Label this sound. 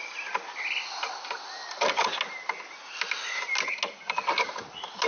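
wing mirror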